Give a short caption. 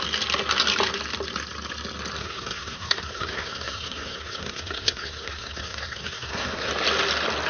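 Tap water pouring into a plastic basin of hairy ark clams (sò lông) as a hand stirs them, washing the shells before boiling.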